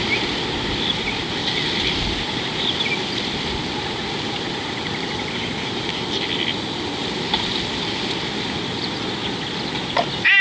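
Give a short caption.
Small birds chirp in the background against a steady outdoor hiss.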